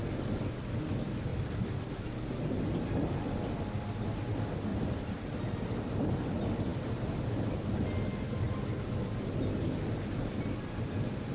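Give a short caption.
Steady rain falling: a dense, continuous patter of drops, heavy in the low end, that swells and eases slightly without letting up.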